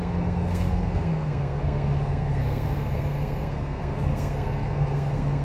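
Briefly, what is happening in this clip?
Double-decker bus's diesel engine heard from inside the bus.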